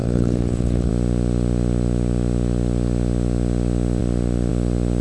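A steady electrical hum: a low drone of many evenly spaced tones with a thin high whine above it, unchanging throughout.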